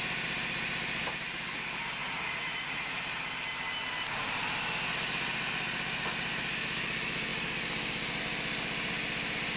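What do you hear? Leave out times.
Sawmill bandsaw ripping a teak log lengthwise into a board: the blade and drive run steadily under load with a high hiss of cutting, the tone shifting a few times as the cut goes on.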